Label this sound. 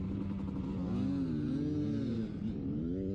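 off-road engine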